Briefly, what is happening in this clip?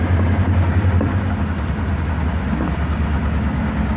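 Canadian Pacific diesel locomotives running in a rail yard: a steady low engine drone. A few sharp knocks cut in.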